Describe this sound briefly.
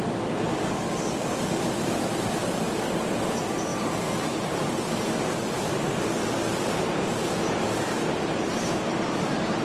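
JR Nambu Line E233-series electric train at the platform: a steady, loud rumble of the train.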